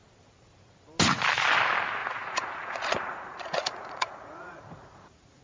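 A single shot from a suppressed sniper rifle about half a second in, followed by a long echo that dies away over about four seconds. Several sharp clicks sound during the echo.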